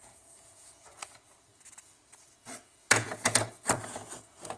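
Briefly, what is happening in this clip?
Handling noise from a camera being adjusted by hand: irregular knocks, taps and rubbing of fingers on the device and the wooden desk, some in quick clusters.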